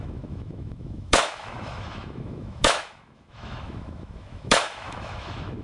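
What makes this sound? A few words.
pistol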